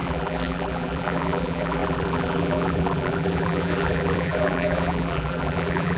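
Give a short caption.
A small passenger tender boat's engine running steadily with a low drone, heard from on board.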